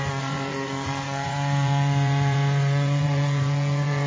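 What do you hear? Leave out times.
Random orbital sander running against the wood of a weathered wooden table edge, sanding it before oil stain.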